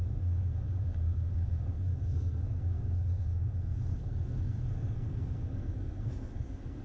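Cabin noise of a moving Mercedes-Benz A200 (W177): a steady low drone of engine and road noise, easing slightly near the end.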